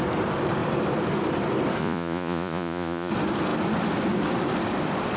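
Shallow stream water rushing and splashing over rocks, a steady, even rush.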